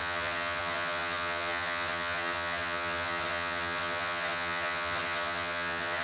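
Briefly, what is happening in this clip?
Water tunnel's pump and motor running steadily.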